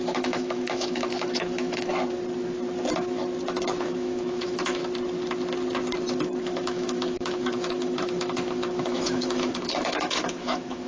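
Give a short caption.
Light plastic clicks, taps and scrapes of a Fluke 88V multimeter's case being fitted back together by hand and its back cover screwed down.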